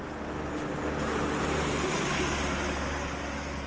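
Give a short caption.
Road traffic.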